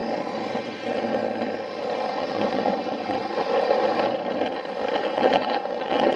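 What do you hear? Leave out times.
Battery-powered Plarail toy train's small electric motor and plastic gearbox whining steadily as it runs along plastic track, with occasional sharp clicks.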